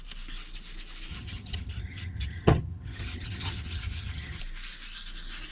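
Foam ink dauber rubbed along the edges of a paper envelope, a soft steady rubbing with short scrapes, and one sharp knock a little under two and a half seconds in.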